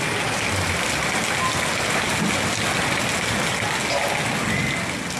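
Heavy rain pouring onto a concrete yard: a dense steady hiss with scattered sharp drop hits, fading near the end.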